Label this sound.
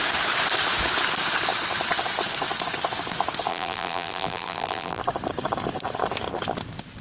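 sizzling meat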